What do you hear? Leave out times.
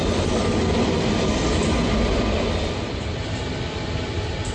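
Glass passenger lift in a metro station.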